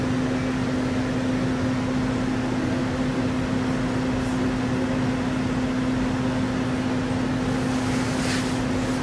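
A steady hum with one constant droning tone, like a fan or air-conditioning unit running, with a brief faint rustle about eight seconds in.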